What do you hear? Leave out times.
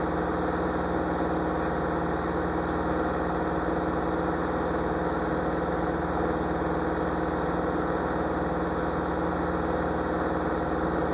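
Single-engine light aircraft's piston engine and propeller running steadily in flight, heard inside the cockpit as an even, unchanging drone.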